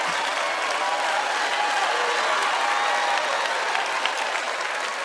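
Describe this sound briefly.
A large audience applauding steadily, with faint voices mixed in.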